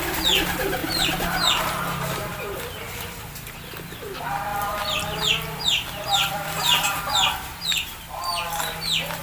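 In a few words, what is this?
chicken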